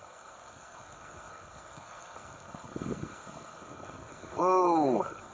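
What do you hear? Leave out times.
A person's single drawn-out wordless exclamation.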